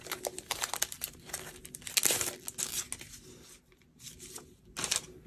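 Clear plastic packaging of a new embossing folder crinkling and rustling as it is opened, in a run of short crackles that eases off for a moment about three and a half seconds in, then crackles briefly again.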